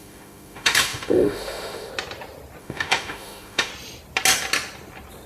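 Small magnetic balls clicking together as they are shaped by hand: faint, irregular sharp clicks, about one or two a second.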